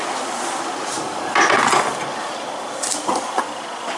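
A brief clatter of kitchen dishes and utensils knocking together about one and a half seconds in, followed by a sharp click and a few lighter knocks.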